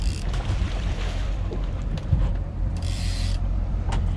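Boat engine humming steadily, with water splashing as a salmon is scooped into a landing net and lifted from the water about three seconds in.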